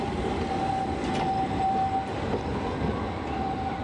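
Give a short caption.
Articulated low-floor tram approaching, passing close by and moving away.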